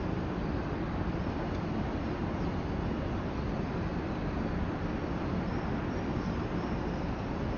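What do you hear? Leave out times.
Steady, loud rumble of a car heard from inside the cabin.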